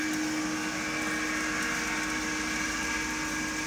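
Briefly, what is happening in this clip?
Commercial hot-air popcorn machine running: a loud, steady motor and blower hum with a constant low tone.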